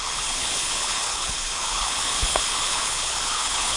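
Indoor rowing machines' air-braked flywheels whooshing steadily as two rowers pull hard. A light knock about two and a half seconds in.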